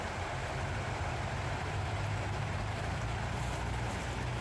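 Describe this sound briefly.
Shallow rocky creek running over stones: a steady rushing babble of water, with a steady low rumble underneath.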